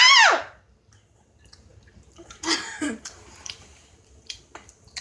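A girl's short high-pitched squeal, rising then falling in pitch, as she reacts to the sourness of a Warheads candy. Then two brief vocal sounds about two and a half seconds in, and a few faint clicks near the end.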